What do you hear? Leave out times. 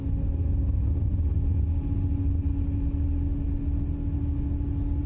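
Road noise heard from inside a moving vehicle at highway speed: a steady low rumble of engine and tyres.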